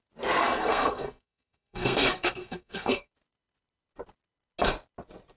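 An iron elevated dog bowl stand being slid up while it is adjusted: the metal frame scraping and its stainless steel bowls rattling, in several clattering bursts, with a sharp knock about five seconds in.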